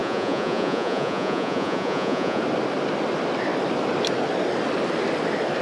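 Creek water rushing steadily over a small waterfall and rocks, a constant, even rushing sound.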